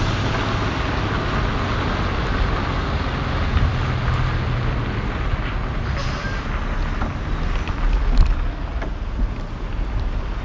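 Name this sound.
semi-truck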